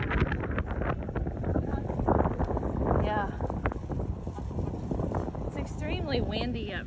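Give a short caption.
Wind buffeting the phone's microphone on a high open gallery, a steady rushing rumble, with indistinct voices talking under it.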